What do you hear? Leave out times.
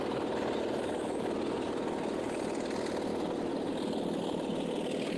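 Preserved British Rail diesel locomotive sounding a short two-note horn.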